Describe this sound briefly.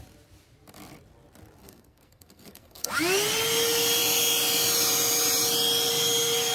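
Black & Decker Dustbuster Pivot 14.4 V cordless handheld vacuum (PV1420L) switched on, its motor spinning up quickly to a steady high whine.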